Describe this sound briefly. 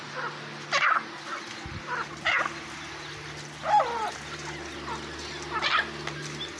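Irani teetar francolins (hen and chicks) calling.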